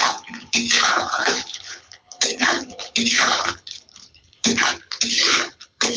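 Metal spatula stirring and scraping a thick, wet masala of potatoes, onion and tomato around a kadai, in about ten quick, even strokes.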